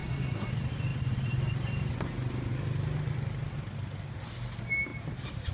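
Steady low hum of an idling engine, with a single sharp knock a little under two and a half seconds in.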